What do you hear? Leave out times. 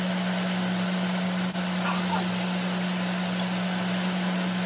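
Kitchen faucet running into a stainless steel sink.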